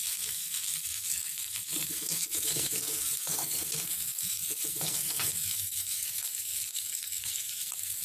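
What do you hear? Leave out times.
Sliced red chillies and shallots sizzling in hot oil in a wok, stirred with a metal spatula that scrapes and taps against the pan many times over a steady frying hiss.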